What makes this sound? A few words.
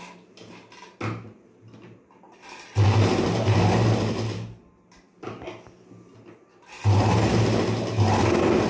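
sewing machine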